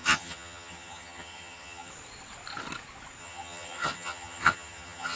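A few sharp, isolated taps and clicks, one shortly after the start and two more near the end, over a faint steady outdoor background with a thin, high, steady whine.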